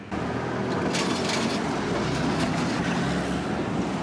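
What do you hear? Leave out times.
City street traffic: cars running past.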